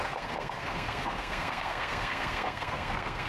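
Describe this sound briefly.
Steady ride noise of an open garden shuttle buggy on the move, tyre and wind noise, with the odd knock.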